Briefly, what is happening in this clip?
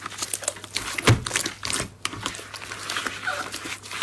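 Hands pressing and kneading slime, making dense crackling and popping as air pockets in the foamy slime burst.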